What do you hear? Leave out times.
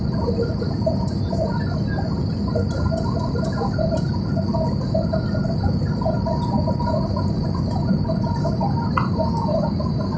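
Airliner cabin noise on final approach: a steady hiss with a thin high whine.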